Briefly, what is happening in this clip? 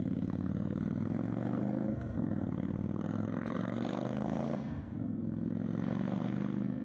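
2011 Yamaha Stryker's V-twin engine running loud through a Vance & Hines Twin Slash exhaust.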